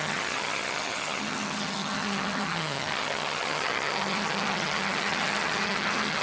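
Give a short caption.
Water overflowing a dam's concrete spillway weir and rushing down its face.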